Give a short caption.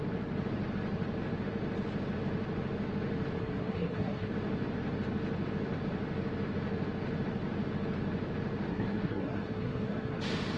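Semi-truck's diesel engine idling, heard inside the cab as a steady hum.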